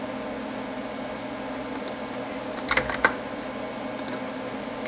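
Computer keyboard keys tapped while typing a number into a value field. A faint tap comes about two seconds in, then a quick run of three or four keystrokes, with more taps near the end, over a steady background hum.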